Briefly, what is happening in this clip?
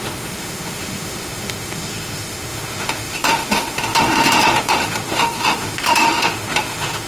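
Folding metal camp table being put together: irregular clicks, knocks and rattles as the leg frame is snapped open and the top panel is fitted on, over a steady high insect trill.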